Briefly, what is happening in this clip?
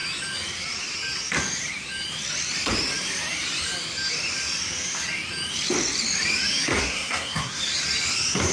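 Several radio-controlled saloon stock cars racing on a carpet track, their electric motors whining up and down in pitch as they speed up and slow for the bends. Frequent sharp knocks cut through.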